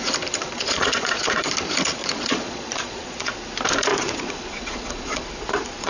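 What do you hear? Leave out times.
Irregular small clicks and ticks from the cassette-loading mechanism of a Sony SL-100 Betamax VCR as it is worked by hand; the cassette housing is binding.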